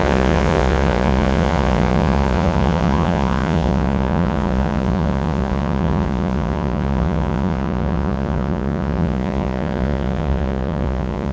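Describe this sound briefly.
Road traffic.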